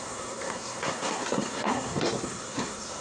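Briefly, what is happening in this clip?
Hands handling an opened DVD player's circuit board and cable connectors.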